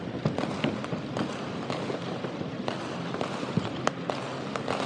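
Distant fireworks shells bursting in an irregular series of sharp reports and booms over a steady background of noise.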